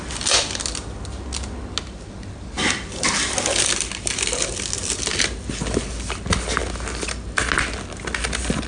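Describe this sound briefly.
Clear plastic bag and wrapping crinkling and rustling as a leather handbag is handled and turned over on it, with a few sharp clicks and knocks.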